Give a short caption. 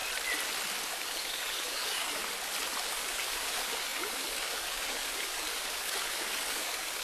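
A forest river flowing, a steady rush of water, with a few brief bird chirps now and then.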